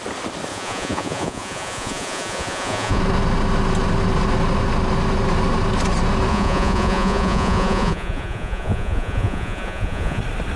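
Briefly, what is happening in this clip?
Heavy storm surf crashing against a seawall and rocky shore, with wind buffeting the microphone. The sound changes abruptly several times as the shots change.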